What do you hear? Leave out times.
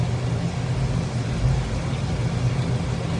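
Steady low hum under an even hiss, with no sudden sounds.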